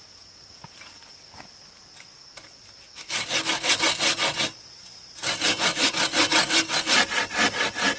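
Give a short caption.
Hand saw cutting wood in quick, even back-and-forth strokes, with one short break early on.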